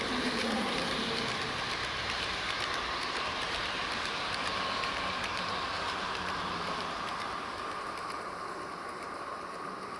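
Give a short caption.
H0-scale model train, an electric locomotive with passenger coaches, running on layout track: a steady whir with wheel clatter.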